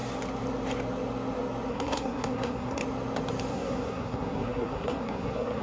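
Metal knife and fork cutting food on a plastic plate: a handful of light, irregular clicks and scrapes over a steady low hum.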